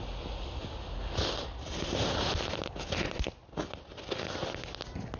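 Fountain-spinner firework burning under snow: a steady hiss, then a sudden loud flare about 1.2 seconds in with a rush of hissing, followed by a rapid series of sharp crackling pops.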